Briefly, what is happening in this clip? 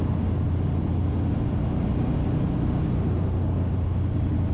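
KTM 1290 Super Adventure S's V-twin engine running under way at cruising speed, with a steady wind rush.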